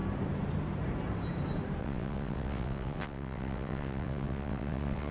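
Steady city street traffic noise with a low engine hum under it, and a single sharp click about three seconds in.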